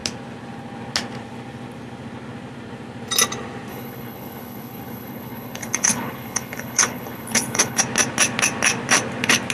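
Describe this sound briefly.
Stone Clovis point being pressure-flaked against a leather pad.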